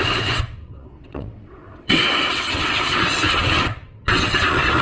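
Compressed-air blow gun hissing in sharp on-off bursts, blowing debris out of the engine's valleys. One blast cuts off about half a second in, another runs for a couple of seconds, and a third starts near the end.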